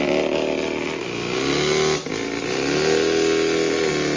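Cab-over van's engine revving on a chassis dyno, the pitch climbing, dipping briefly about two seconds in, climbing again, then dropping back and holding steady near the end.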